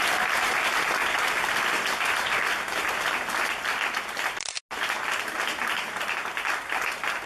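Audience applauding, a dense patter of many hands clapping. It cuts out for a split second about four and a half seconds in, then carries on and slowly grows quieter near the end.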